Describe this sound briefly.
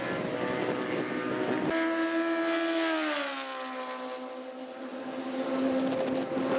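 Classic racing sidecar outfits going flat out along the straight, their engines running at high revs.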